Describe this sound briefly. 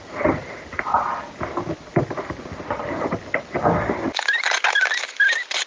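A parcel being opened by hand: quiet rustling and small clicks of packaging.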